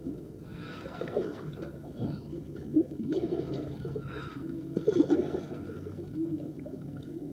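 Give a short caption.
Small waves lapping and gurgling among shoreline rocks, with a low steady background and a few brief, soft swells of washing water.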